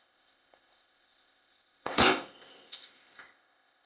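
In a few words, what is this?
pistol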